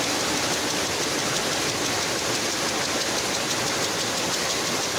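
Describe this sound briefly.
Picanol GTX rapier weaving looms, several running at once: a loud, steady mechanical clatter with a rapid, even beat.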